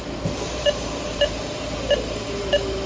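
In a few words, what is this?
patient monitor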